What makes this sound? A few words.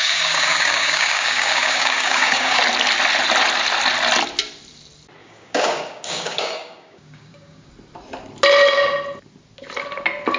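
water, frying pan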